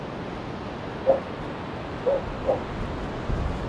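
A dog whining in three short whimpers over a steady hiss of wind and surf.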